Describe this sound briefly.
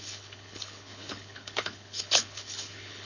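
Lathe chuck turned by hand: scattered light clicks and knocks over a steady low hum.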